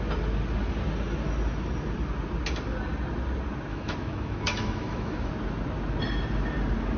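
Mazak engine lathe running with its thread-cutting feed engaged, the leadscrew driving the carriage: a steady mechanical hum and rumble, with a few sharp clicks about two and a half and four and a half seconds in.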